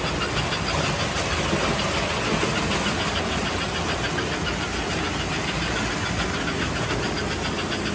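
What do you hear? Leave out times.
Several toy electric trains running together around a layout: a steady rumble and clatter of metal wheels and motors on metal track, with a fast, even clicking over it.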